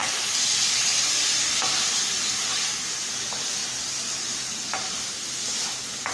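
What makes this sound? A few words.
frying food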